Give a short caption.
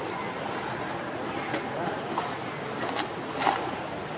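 Insects droning with a steady high-pitched note.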